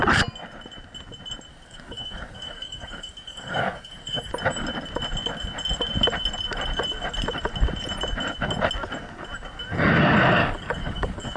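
A dog running through tall grass, heard from a camera on its harness: grass brushing and quick footfalls, with a faint steady high tone underneath. One short loud burst about nine and a half seconds in.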